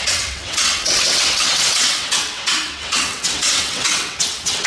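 Airsoft gunfire: a rapid, irregular string of sharp clicks and snaps, several a second, with short hissy bursts between them.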